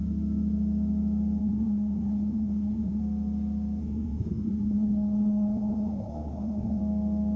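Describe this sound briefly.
Large Chiron planetary gong played with a soft mallet.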